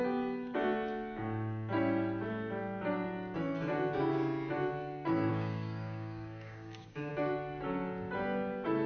alljährliches klavier vorspiel der Klavierschüler in der schulaula.hier: die weihnachtslieder auswahl
soundmap nrw - weihnachts special - der ganz normale wahnsinn
social ambiences/ listen to the people - in & outdoor nearfield recordings
waldorfschule, aula